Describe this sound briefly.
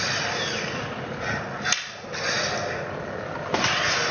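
Lightsaber blades clacking together in sparring.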